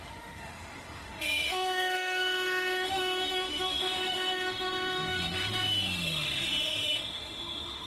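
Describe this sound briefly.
Several vehicle horns honking at once in long held blasts.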